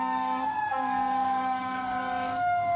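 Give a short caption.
Emergency vehicle siren wailing: the pitch rises.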